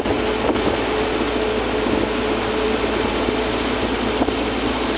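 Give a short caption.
Steady road, tyre and engine noise of a moving car, heard from inside the cabin, with no change in pace.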